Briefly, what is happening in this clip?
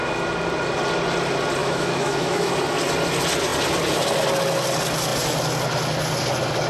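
DJ class diesel-electric locomotive running at speed with its passenger train, engine and wheels on the rails making a steady rumble as it passes.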